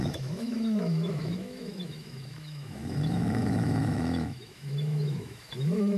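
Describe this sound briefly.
A sleeping person snoring heavily.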